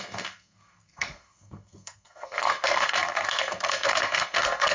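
Pieces of king crab leg, coated in egg white and cornstarch, being tossed in a glass bowl. For the last two and a half seconds there is a fast, dense clatter of shells against the glass.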